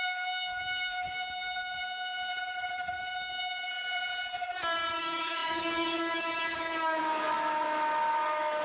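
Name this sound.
train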